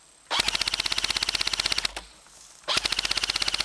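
Airsoft gun firing on full auto in two long bursts of rapid, evenly spaced shots. The first burst starts under half a second in and lasts about a second and a half. The second starts about two and a half seconds in and runs on.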